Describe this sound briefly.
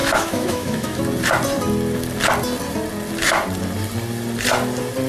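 Kitchen knife chopping Swiss chard leaves against a wooden cutting board.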